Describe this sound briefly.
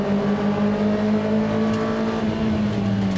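MGF race car's engine heard from inside the cabin, running hard.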